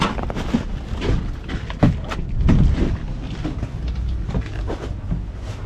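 Footsteps and irregular knocks, with wind rumbling on the microphone.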